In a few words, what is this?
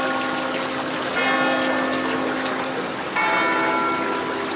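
bell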